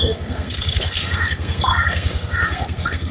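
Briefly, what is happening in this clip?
Dry sand-cement lumps crushed and crumbled in bare hands: gritty crunching and crackling as the chunks break and sand runs through the fingers.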